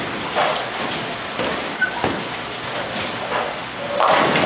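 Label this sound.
bowling pins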